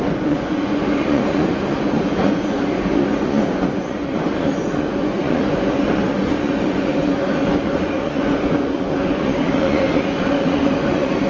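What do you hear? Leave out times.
Inside a moving 81-717.5 metro car in a tunnel: the loud, steady running noise of the train on the rails, with a steady two-note hum underneath that slowly drops a little in pitch.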